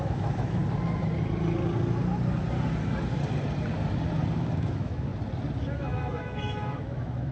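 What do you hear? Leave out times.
Busy street traffic: motorcycles and motor rickshaws running past in a steady rumble, with short horn toots a few times, the loudest late on.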